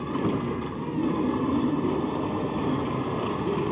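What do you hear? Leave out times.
Peterbilt 320 refuse truck with a Heil Mini PenPac side-loader body, its engine running while the hydraulics work the cart-loading arm and conveyor. A whine rises and falls in pitch several times.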